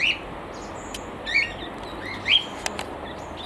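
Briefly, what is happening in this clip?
Button quail calling: many short, high chirps and peeps in irregular clusters.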